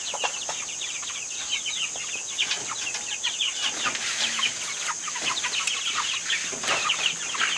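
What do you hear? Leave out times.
A flock of growing chickens cheeping and clucking, many short, high, falling chirps overlapping one another without a break.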